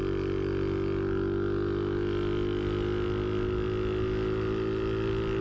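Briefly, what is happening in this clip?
Shineray Phoenix 49 cc scooter engine running steadily while riding, heard from the rider's seat.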